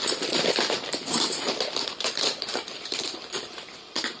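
Handling noise of bag charms being hooked onto a small wallet: rustling and many light, irregular clicks and clinks of metal clasps and chain hardware.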